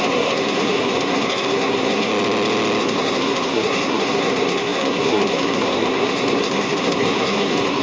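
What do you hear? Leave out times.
Water-cooled RCMK twin-cylinder two-stroke engine in an HPI Baja 5SC RC car running steadily on a stand during break-in, at about 5,000 rpm.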